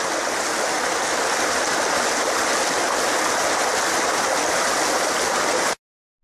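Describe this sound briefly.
Small mountain waterfall splashing into a rocky stream, an even rushing hiss of falling water.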